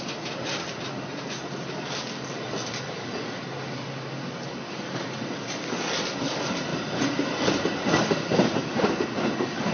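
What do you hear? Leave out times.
A Metra commuter train of stainless-steel bilevel cars rolling past at close range, its steel wheels clicking over the rail joints.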